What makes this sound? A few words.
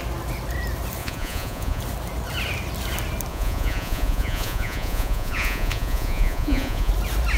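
birds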